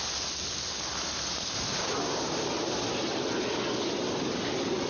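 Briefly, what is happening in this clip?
Steady rushing noise of a car burning, growing slowly louder.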